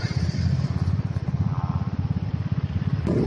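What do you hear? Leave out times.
Motorcycle engine with wind rumble on the microphone: a low, steady sound while stopped.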